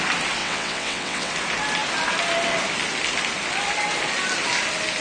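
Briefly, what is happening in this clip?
Heavy rain falling steadily, with water streaming off a roof edge and splashing onto leaves and the ground.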